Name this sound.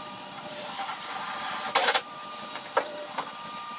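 drill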